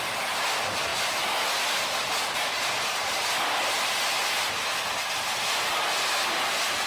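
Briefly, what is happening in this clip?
Hydrodemolition robot's ultra-high-pressure water jet blasting away reinforced concrete: a loud, steady hiss of water and spray.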